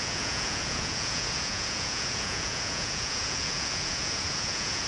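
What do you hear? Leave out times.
Steady rush of wind and propeller noise on an outside-mounted camera of a Van's RV-10 light aircraft on final approach.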